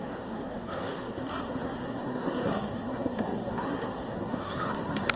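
Short animal calls, repeated at irregular intervals and far off, over a steady background hiss, with a single sharp click about five seconds in.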